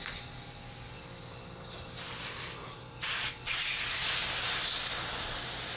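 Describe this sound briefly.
Compressed air hissing from an air nozzle in several bursts over most of the time, blown under a new handlebar grip to work it further onto the throttle tube.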